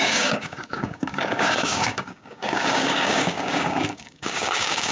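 Plastic bubble wrap crinkling and rustling with sharp crackles as a wrapped item is pulled from a cardboard box and handled, in bursts with two short pauses.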